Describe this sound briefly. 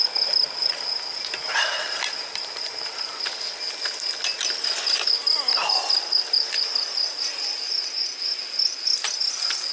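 Crickets chirping in a steady, high, pulsing trill, with a few faint clicks scattered through.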